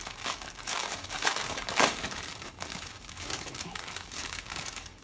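Plastic packaging crinkling and rustling in the hands as it is tugged at and won't open, loudest about one and a half seconds in and dying away near the end.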